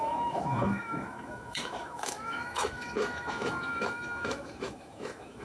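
Close-miked chewing, with a run of crisp clicks and wet smacks about one and a half to four and a half seconds in as food and a crunchy cucumber slice are eaten.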